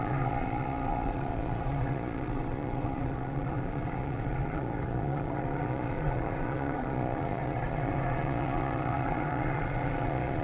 Sollefteå, Sverige - Fishing with net in the river
On the World Listening Day of 2012 - 18th july 2012. From a soundwalk in Sollefteå, Sweden. Some fishing from boats and the opposite shore (1 people in the boat and three people on the shore, fishes with a net in the river Ångermanland, in swedish this old traditional way of fishing in the river is called "dra not" in Sollefteå. WLD
Sollefteå, Sweden, 18 July 2012